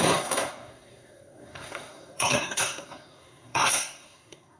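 Dishes and utensils clattering and clinking as a kitchen work space is cleared: a scraping clatter at the start, then three sharp clinks that ring briefly over the next two seconds.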